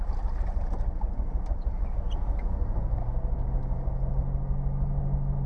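First-generation Subaru Forester's flat-four engine running roughly on only two cylinders after a coil-pack failure, a steady low rumble. About three seconds in, a steady droning hum joins it and holds.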